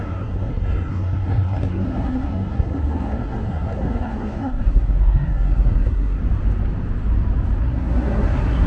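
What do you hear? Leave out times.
Passenger train running past close by on the tracks: a steady rolling rumble of wheels on rail with faint, regularly repeating high squeaks or clicks from the running gear.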